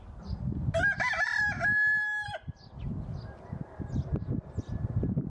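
A rooster crowing once, starting about half a second in and lasting under two seconds: a rising opening that settles into a long held note, then cuts off.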